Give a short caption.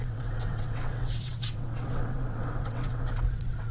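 Flat paintbrush stroking and dabbing acrylic gouache onto grey sketchbook paper.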